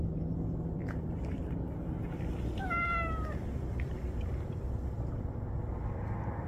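A cat meows once, about two and a half seconds in: a single short call that falls slightly in pitch.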